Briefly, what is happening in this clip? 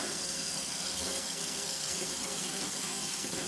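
Meccano marble machine running: a steady mechanical whir of turning shafts, pulleys and gears, with marbles clicking and clinking against the metal parts.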